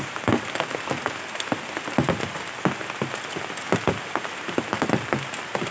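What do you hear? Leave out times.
Scattered drops hitting a surface, sounding like rain.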